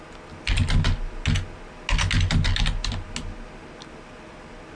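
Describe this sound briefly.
Typing on a computer keyboard: several short bursts of keystrokes with brief pauses between them.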